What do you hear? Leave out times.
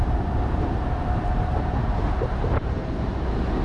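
Jeep Rubicon driving along a road: a steady rumble of road and wind noise with a faint whine that slowly rises and falls in pitch.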